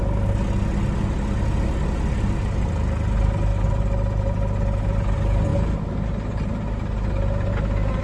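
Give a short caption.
Diesel engines of a JCB 3DX backhoe loader and a Massey Ferguson 241 DI tractor running steadily while the backhoe loads sand into the tractor's trolley.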